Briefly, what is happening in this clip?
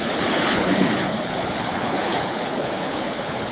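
Wind on the microphone and small waves washing against the shore: a steady rushing noise that swells and eases.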